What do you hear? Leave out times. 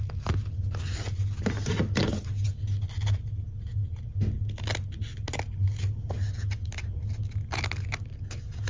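Fabric scissors cutting through fusible interfacing: a run of irregular sharp snips and short slicing strokes, with the sheet rustling as it is handled.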